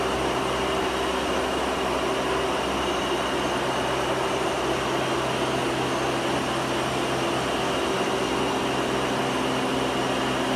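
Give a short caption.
Robotic casting grinding and cutting cell running.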